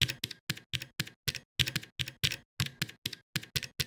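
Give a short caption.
Computer keyboard being typed on.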